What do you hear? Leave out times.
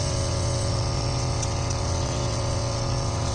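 Two light clicks.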